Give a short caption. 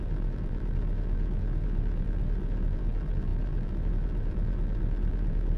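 The diesel engine of a 1997 Isuzu Cubic KC-LV380L city bus, heard from inside the bus, idling steadily.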